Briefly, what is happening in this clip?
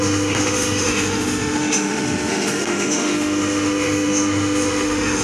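A steady mechanical hum of several held tones under a light hiss.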